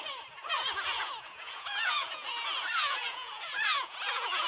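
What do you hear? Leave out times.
A colony of gulls calling all at once: a dense, unbroken chorus of many short overlapping calls.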